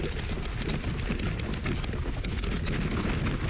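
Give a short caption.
Mountain bike riding down a snowy forest trail: a loud, continuous rumble of wind buffeting the camera microphone, mixed with the bike's tyre and rattle noise.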